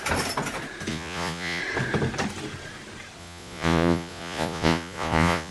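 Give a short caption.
Knocks and thuds of a heavy wheeled suitcase being hauled up a flight of stairs.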